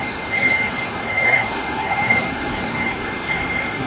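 Truck reversing alarm sounding a repeating high-pitched beep, several beeps a second apart, over the steady running of the truck's diesel engine.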